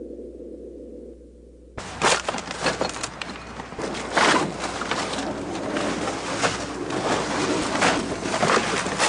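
A low steady drone cuts off abruptly about two seconds in. It gives way to the crinkling and crackling of plastic bags and rubbish being pulled and rummaged through inside a metal skip, in irregular bursts.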